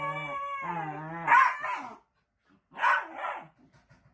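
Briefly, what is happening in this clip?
Two miniature dachshunds play-fighting, growling and whining in wavering, drawn-out calls.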